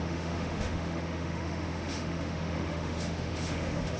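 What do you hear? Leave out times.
Small electric fan heater running: its fan motor giving a steady low hum under an even whirr of blown air.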